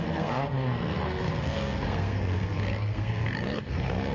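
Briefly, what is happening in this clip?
Compact car's engine revving hard inside its stripped-out cabin, pitch climbing and falling again and again as the car is driven and reversed, with other cars' engines around it.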